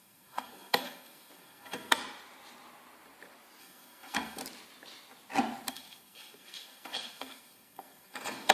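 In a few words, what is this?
carving chisel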